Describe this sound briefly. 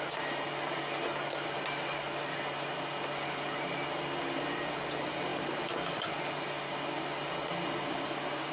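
Wooden slats of a folding stool frame knocking and clacking against each other and the workbench as they are handled and folded.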